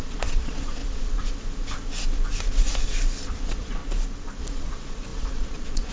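Acrylic yarn and crocheted fabric scratching and rustling as a yarn needle draws a yarn tail through the stitches, in soft irregular strokes with small clicks. A steady low hum runs underneath.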